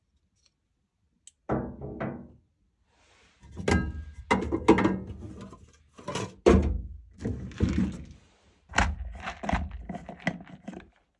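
A run of irregular thuds and knocks, each with a short ringing tail, starting about one and a half seconds in and going on until near the end.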